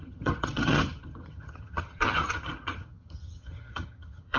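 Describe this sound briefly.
A deck of oracle cards being shuffled in the hands.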